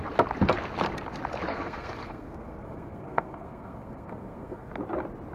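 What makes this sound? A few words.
kayak splashing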